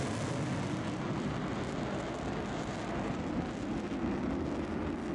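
Jet engines of a USAF Thunderbirds F-16 formation flying overhead: a steady low rumble with hiss, unbroken throughout.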